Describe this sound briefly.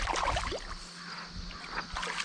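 A hooked trout splashing and thrashing at the water's surface as it is played in and netted, in irregular bursts with low rumbles between them.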